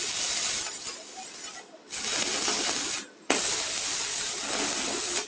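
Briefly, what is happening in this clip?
Stick-welding arc from a mini 250 inverter welder burning a 2.5 mm electrode on a steel plate.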